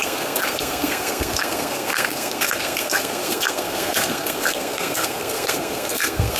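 Footsteps crunching on a gravel and dirt forest trail, faint short crunches about two a second, a couple louder ones about two seconds in.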